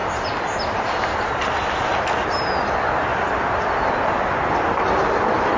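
Steady rushing outdoor background noise, with faint short high bird chirps a few times, mostly in the first second and near the middle.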